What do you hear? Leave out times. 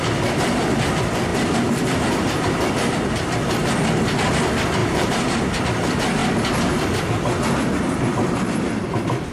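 Loaded container flat wagons of a freight train rolling past, a steady rolling clatter of wheels on the rails.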